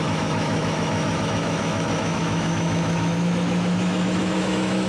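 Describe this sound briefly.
Turbocharged diesel pulling tractor at full throttle dragging a weight-transfer sled.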